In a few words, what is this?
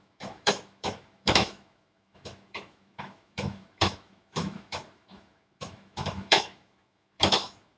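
induction sealer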